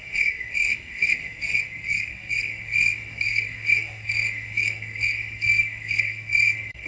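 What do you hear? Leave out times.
Cricket chirping steadily.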